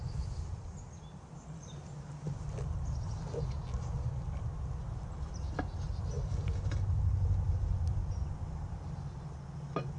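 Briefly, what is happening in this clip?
A few sharp knocks over a low rumble as the cast-iron Dutch oven lid, heaped with hot coals, is lifted off with a metal lid lifter and set aside.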